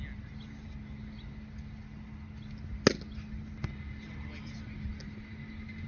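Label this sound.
baseball glove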